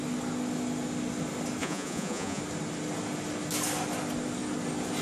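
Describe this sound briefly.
Steady electrical machine hum from a large washing machine's control cabinet with its drive inverter running, one strong steady tone in it.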